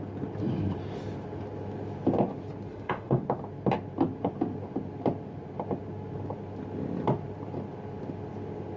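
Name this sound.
shock absorber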